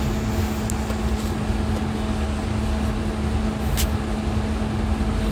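Steady low mechanical hum from a double-decker bus with its systems running: an even drone over a low rumble, with two faint ticks about half a second in and about three and a half seconds in.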